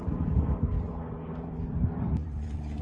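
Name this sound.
airplane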